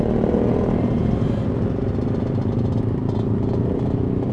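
Motorcycle engine running at a steady speed, a constant low engine hum with no revving.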